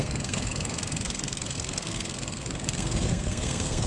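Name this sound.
go-kart engine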